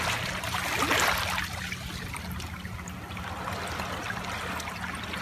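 Seawater washing and trickling among kelp-covered shoreline rocks in a small rock pool. A surge swells about a second in and again near the end.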